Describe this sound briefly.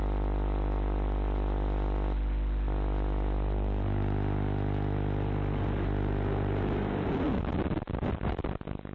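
Small FPV quadcopter on a 2S battery, heard through its onboard audio.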